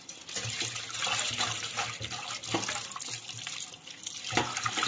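Rice and chana dal being rubbed and swished by hand in a bowl of water to wash them, with uneven splashing and sloshing.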